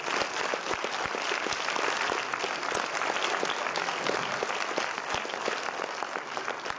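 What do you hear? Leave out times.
Audience applauding in a cinema hall.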